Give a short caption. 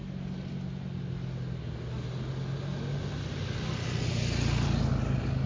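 A vehicle engine running steadily.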